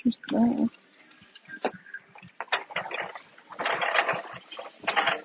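Shopping cart rattling and clicking as it is pushed along, with a nylon jacket in it rustling against the phone. There are scattered knocks and two louder stretches of rustle, near the start and again around the two-thirds mark.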